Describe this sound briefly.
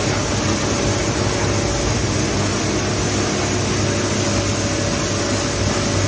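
Industrial shredder running empty.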